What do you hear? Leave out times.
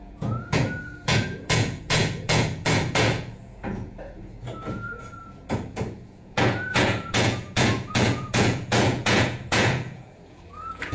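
Hammer driving nails into wooden framing.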